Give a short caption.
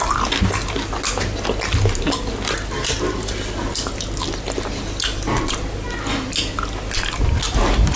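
A person eating rice and curry by hand: close, irregular chewing and lip-smacking, with small wet clicks of the hand mixing rice on the plate.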